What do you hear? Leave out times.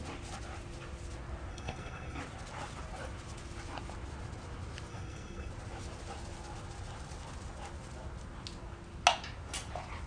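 Two dogs panting while they chase and play-wrestle.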